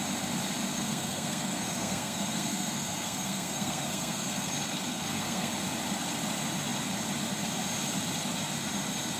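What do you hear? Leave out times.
Airbus AS350 Écureuil light helicopter running on the ground before takeoff: a steady turbine whine over the rotor noise.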